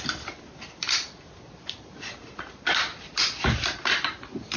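Metallic clicks and clacks of an AR-15 being worked by hand, its 9 mm upper pivoted on the lower while the FOSTECH trigger is readied. A few scattered clicks, then a busier run of clacks from about three seconds in.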